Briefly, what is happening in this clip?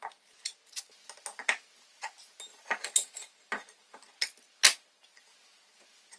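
Small steel spanners and fittings clicking and clinking, irregular and sharp, as the steel burner head of a vintage blowtorch soldering iron is worked apart by hand on a wooden workbench.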